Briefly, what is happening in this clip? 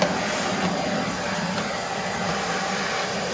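Bissell Pet Hair Eraser vacuum running steadily, its nozzle sucking dirt out of a plastic shop-vac canister.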